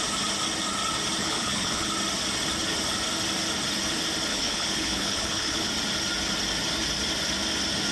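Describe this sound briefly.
EMCO Turn 340 CNC lathe running a turning job.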